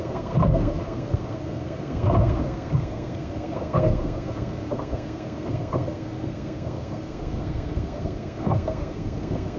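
Water slapping against a small fishing boat's hull, with irregular low thumps every second or few over steady wind and water noise.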